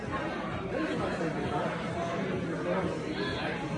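Background chatter of restaurant diners: several voices talking over one another at a steady level.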